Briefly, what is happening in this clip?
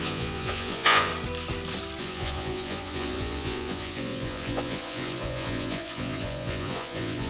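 Chopped food sizzling in hot oil in a nonstick frying pan while it is stirred with a plastic spatula, with two sharp knocks.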